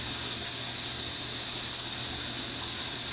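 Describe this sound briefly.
Aquarium pump and water flow running steadily, a constant low hum and a high whine under a wash of moving water.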